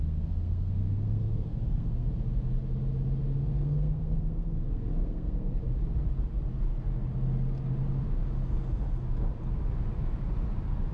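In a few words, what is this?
car engine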